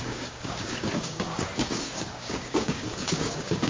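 Bare feet stamping, shuffling and slapping on grappling mats, with bodies scuffling against each other as two grapplers scramble through a standing takedown exchange. The knocks come irregularly, several a second, with louder thuds toward the end.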